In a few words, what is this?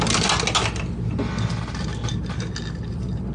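handling noise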